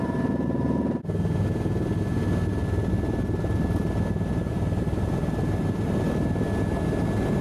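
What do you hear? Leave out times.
Helicopter engine and rotor running steadily, with a thin high whine over the noise.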